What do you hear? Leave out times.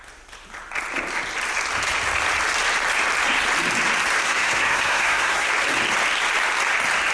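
A hush.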